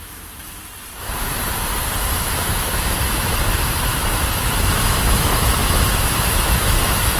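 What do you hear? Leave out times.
Heavy truck and SUV approaching on a road: steady tyre and road noise with a low rumble.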